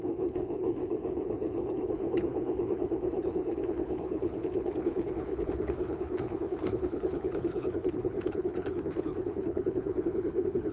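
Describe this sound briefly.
Bachmann F-scale three-truck Shay model locomotive running, with a fast, steady rhythmic chuffing from its steam sound and the running noise of its geared trucks and wheels on the rails.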